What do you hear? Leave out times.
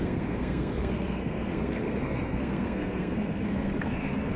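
Wind buffeting the microphone while riding a bicycle: a steady low rushing noise that does not let up.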